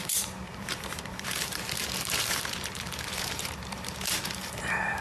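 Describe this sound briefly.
Plastic poly shipping mailer crinkling and rustling as it is handled and opened, with a few sharp cracks.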